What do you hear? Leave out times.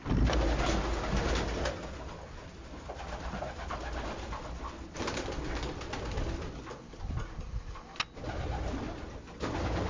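Domestic fancy pigeons (Saxon breeds) cooing in a loft, in repeated pulsing calls.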